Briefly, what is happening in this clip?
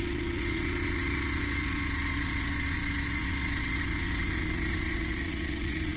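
Mamod Centurion TE1313C model steam traction engine, gas-fired with a piston-valve cylinder, running fast and steady while it belt-drives a small generator that has been switched off.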